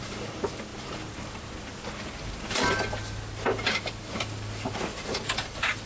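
A rubber bandsaw tire being stretched by gloved hands onto the upper wheel of a 17-inch Grizzly bandsaw, giving scattered knocks and snaps. The loudest is a sharp knock a little under three seconds in, followed by a few lighter ones.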